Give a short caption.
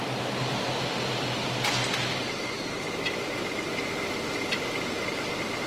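Hydroelectric power-station generator and turbine machinery running.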